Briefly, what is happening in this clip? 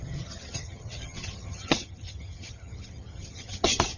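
Boxing-gloved punches landing on a homemade hanging punching bag wrapped in black plastic.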